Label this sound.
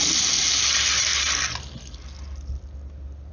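faucet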